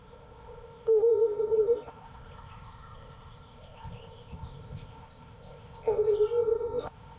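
Telephone ringback tone from a phone: two one-second beeps about five seconds apart, the line ringing at the other end with the call not yet answered. Faint bird chirps in between.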